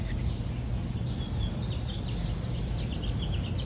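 Steady background noise with faint, scattered high chirps of birds.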